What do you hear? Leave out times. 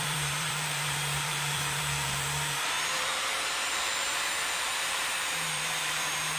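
Angle grinder running continuously, grinding rust off the steel head of an antique hatchet and throwing sparks: a loud, steady grinding hiss over the motor's high whine.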